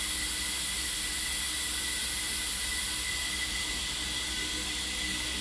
bensberg, an der bahn, staubsaugeranlage
staubsaugeranlage für pkw's, morgens
soundmap nrw: social ambiences/ listen to the people - in & outdoor nearfield recordings